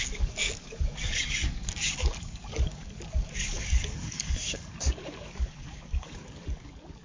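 Wind and handling noise on a body-worn camera's microphone: irregular bursts of hiss with dull low thumps, dying down near the end.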